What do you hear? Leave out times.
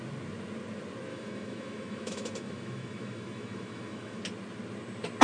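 Steady low mechanical hum inside a tower crane's cab.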